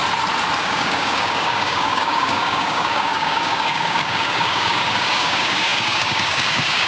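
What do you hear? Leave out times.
Model trains running on the layout.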